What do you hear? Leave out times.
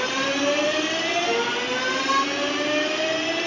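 Class 323 electric multiple unit accelerating away, its traction motors whining.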